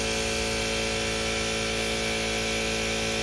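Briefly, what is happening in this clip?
A steady mechanical hum, likely an air compressor running without a break, over a constant hiss of air from a gravity-feed spray gun spraying single-stage paint.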